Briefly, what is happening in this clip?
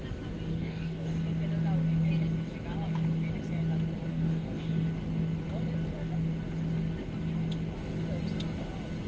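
Inside the cabin of a Boeing 737-700 taxiing after landing: steady drone of the CFM56 engines at taxi idle, with a constant low hum and rumble.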